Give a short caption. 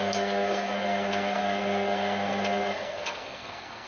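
Whirlpool Indiana 1400 front-loading washing machine tumbling its load: a steady motor hum with a few light knocks from the drum.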